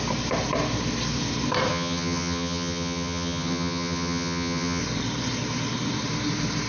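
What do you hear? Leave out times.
Chopped onions sizzling steadily in hot oil in a metal pan, being fried until golden brown.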